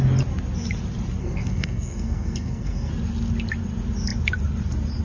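A hand swishing and rubbing cut pieces of sea fish in a steel bowl of water while washing them, with soft squelches, small splashes and drips.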